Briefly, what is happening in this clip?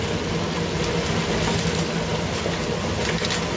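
Luffa and pork stew simmering in a frying pan, the sauce bubbling and sizzling steadily with many short crackles, over a faint steady hum.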